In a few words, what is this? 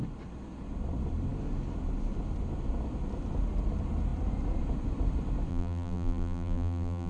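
car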